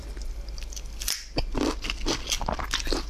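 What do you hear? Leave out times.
A person chewing shrimp right at a clip-on microphone: a close, steady run of small wet clicks and crunches.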